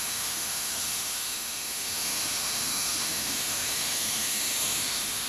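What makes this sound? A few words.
steam locomotive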